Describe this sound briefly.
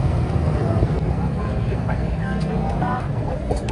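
Busy street-market din: background chatter of people over passing motorcycle and car traffic.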